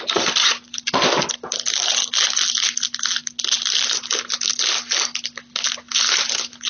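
Foil wrapper of a pack of baseball cards crinkling and tearing in the hands as it is pulled from its box and ripped open, a dense run of irregular crackles and rips.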